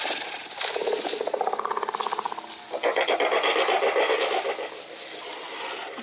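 Sound-designed Therizinosaurus vocalization: two long, fast-pulsing, rattling growls, the second starting about two and a half seconds in and louder.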